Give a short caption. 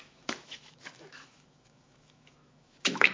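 Eating and kitchen sounds.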